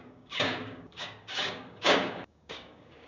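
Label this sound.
impact driver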